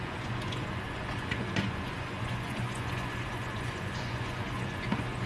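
An egg frying in sausage grease in a pan, a steady sizzle, with a sharp click about one and a half seconds in and a lighter one near the end.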